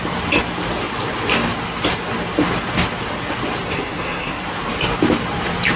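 Close-up chewing of a soft donut: scattered wet mouth clicks and lip smacks at irregular intervals, one every half second to a second or so.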